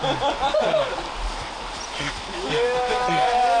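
A man's voice: short chuckles in the first second, then from about two and a half seconds in a long, drawn-out vocal sound that rises and falls in pitch.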